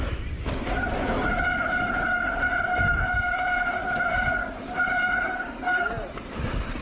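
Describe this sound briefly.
Mountain bike descending a dirt trail, with steady wind and tyre rumble.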